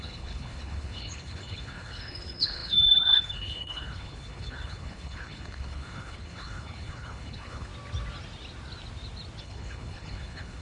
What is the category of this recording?
Soundscapes > Nature